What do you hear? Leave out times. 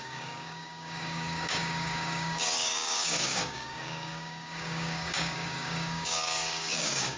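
Homemade automatic bandsaw blade sharpener running: an electric chainsaw-sharpener grinding wheel hums steadily.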